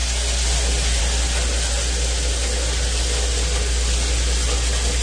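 Steady hiss with a low, even hum underneath, and no distinct event.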